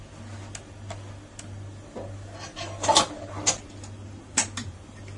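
Light metal clicks and knocks of a pressure cooker's lid being fitted and its handle closed: a handful of scattered taps, the loudest knock about three seconds in.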